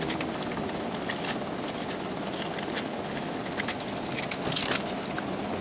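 Small scissors snipping through sticky-note paper to cut out a mask, as faint scattered snips with a quick run of sharper snips near the end.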